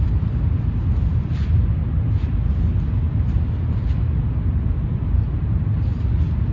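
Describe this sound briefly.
Steady low background rumble with a few faint soft taps scattered through it.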